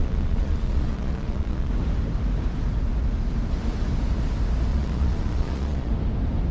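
Strong wind blowing over the microphone on an open ferry deck: a steady, dense rush, heaviest in the low end.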